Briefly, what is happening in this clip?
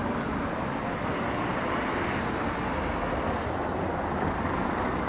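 Steady city street noise with road traffic.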